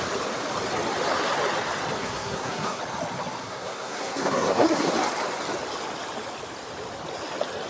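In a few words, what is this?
sea waves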